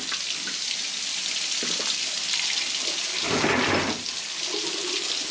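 Water spraying and splashing out of the loosened joint between a B&G heating circulator pump's volute and its bearing assembly, a steady hissing gush onto the floor. It is briefly louder about three and a half seconds in. The system water is draining because the bearing assembly's screws have been loosened before the assembly is pulled.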